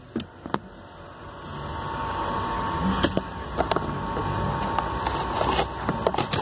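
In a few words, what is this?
plastic clips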